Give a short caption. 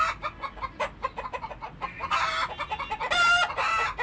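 Chickens clucking.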